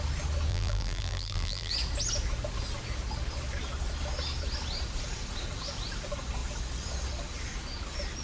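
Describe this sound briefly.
Small mountain stream trickling over rocks, under a steady low rumble. Birds chirp throughout.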